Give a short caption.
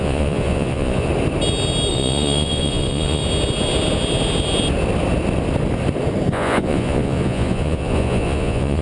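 Motorcycle riding at speed, heard from a helmet camera: heavy wind rush over the engine.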